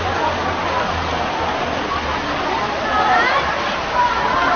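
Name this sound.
crowd murmur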